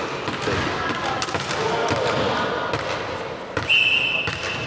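Volleyball thumps and bounces on a hardwood gym floor, sharp knocks every so often with an echo from the hall, over faint voices. Near the fourth second a high steady shrill tone sounds for about a second.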